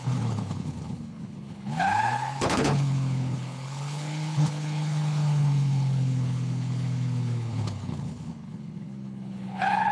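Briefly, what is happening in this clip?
Engine sound of a truck, revving up and down in pitch, with a couple of short higher squeals.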